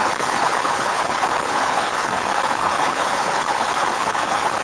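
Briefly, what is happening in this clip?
Steady road and wind noise inside a car cruising at highway speed, an even dense hiss.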